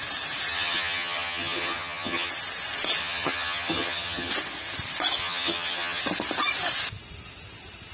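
Tiger prawns sizzling in hot oil in an iron kadai, with a metal spatula scraping and knocking against the pan several times. The sizzle cuts off suddenly about six and a half seconds in, leaving only faint background noise.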